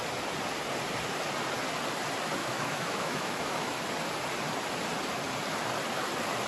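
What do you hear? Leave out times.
A rocky mountain creek rushing over boulders and small cascades, a steady rush of water.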